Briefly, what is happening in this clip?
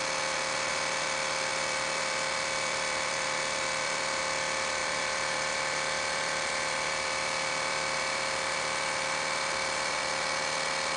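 Bosch BullDog Xtreme 1-inch SDS-plus rotary hammer in hammer-only mode, driving a four-foot length of rebar into the ground through an SDS driver bit.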